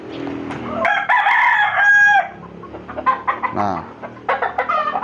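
A rooster crows once, loud and held for about a second and a half. It is followed by a run of short clucks and calls.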